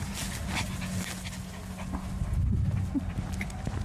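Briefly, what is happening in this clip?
Small Maltese–Yorkshire terrier mix moving about in grass and onto paving.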